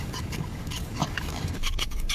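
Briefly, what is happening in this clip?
Hands scraping and brushing loose ash and soil aside over buried fired clay tiles, with many small clicks and clinks of grit and tile.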